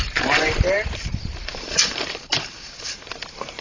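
Shovelled dirt and clods dropping into a hole, with low thuds early on, then two sharp clicks about half a second apart near the middle.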